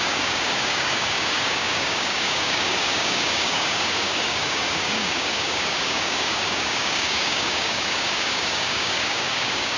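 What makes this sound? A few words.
background noise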